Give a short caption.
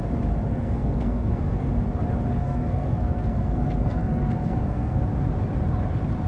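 Cabin noise inside the Shanghai maglev (Transrapid) train in motion: a steady low rumble of air and running noise. A faint whine through it slowly rises in pitch as the train accelerates.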